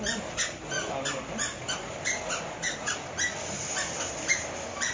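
Shopping trolley squeaking and clicking as it is pushed, a few short squeaks a second.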